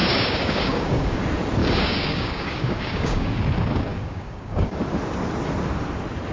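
Storm ambience: a steady rush of rain and wind under deep rumbling thunder, with a short thud about four and a half seconds in.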